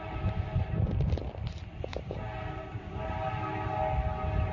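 Locomotive's multi-tone air horn sounding for the grade crossing as a train approaches, with a break of about two seconds in the middle before it sounds again, over a steady low rumble.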